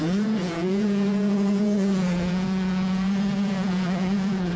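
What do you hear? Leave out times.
Yamaha YZ125's 125 cc single-cylinder two-stroke engine running under way on a dirt trail.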